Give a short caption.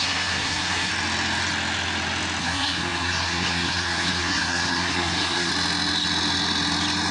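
Sonalika DI-50 RX tractor's diesel engine running steadily under load while it pulls a rotary tiller through dry field soil.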